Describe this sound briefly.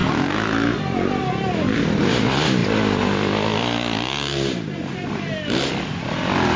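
Several dirt bikes with their engines revving up and down as the riders push through a shallow river crossing, with water splashing.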